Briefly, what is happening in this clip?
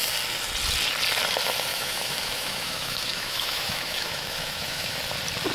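Venison bone broth poured from a glass jar into a hot 12-inch cast iron Dutch oven of browned venison, sizzling and hissing as it hits the hot iron.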